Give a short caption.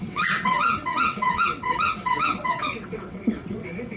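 A squeaky dog toy squeaking as small dogs bite and tug at it.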